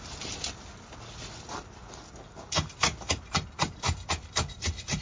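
A hand tool worked back and forth in quick rasping strokes, about four a second, starting about halfway in.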